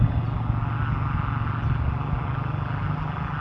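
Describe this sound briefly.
Kite hummer on a pegon kite droning overhead, a wavering tone that swells and fades like a distant aircraft over a steady low hum. Its bow broke and was shortened, which the flyer says spoiled the sound.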